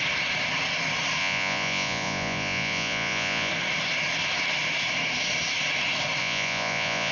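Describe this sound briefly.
Twin jet engines of an Airbus A320-family airliner idling at taxi power: a steady high-pitched whine over a rushing hiss that holds level throughout.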